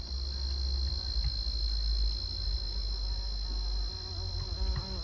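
A steady, high-pitched insect chorus with a low rumble underneath; from about three and a half seconds in, a flying insect buzzes close by, its pitch wavering.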